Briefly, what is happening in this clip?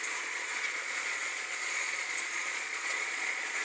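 Tractor engine running steadily under load while pulling a disc, heard from inside the cab, with a steady high whine over the engine.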